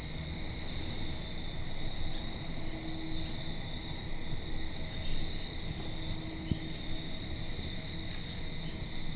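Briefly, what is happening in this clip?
Steady chorus of crickets: a continuous high trill with a fainter, lower trill beneath it, over a low rumble.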